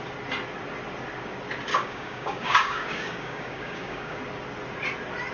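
Short, scattered clinks and knocks of dishes and utensils as cat food is prepared on a kitchen counter, about five sharp sounds, the loudest about two and a half seconds in.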